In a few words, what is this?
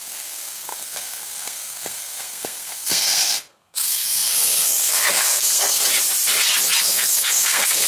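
steam engine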